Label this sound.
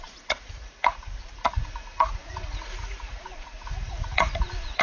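axe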